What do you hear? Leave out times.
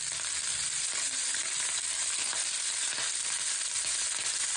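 Sliced ham sizzling in hot oil in a frying pan.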